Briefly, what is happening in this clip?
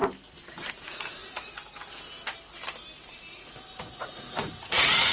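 Cordless drill-driver with a hex bit driving a bolt into the housing of an SDS-max rotary hammer.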